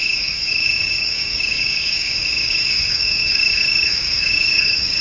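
Crickets trilling steadily, a continuous high-pitched chirring over a faint hiss: a night-time insect chorus.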